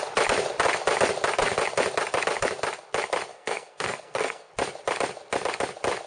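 Rapid gunfire from several shooters firing at once: a dense string of overlapping shots, several a second, that thins out toward the end as the volley slows.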